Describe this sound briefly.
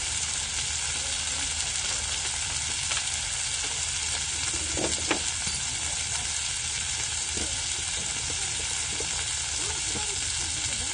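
Pork belly and kimchi frying on a black griddle pan.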